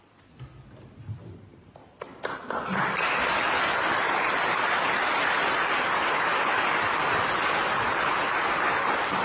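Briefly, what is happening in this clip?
Congregation applauding.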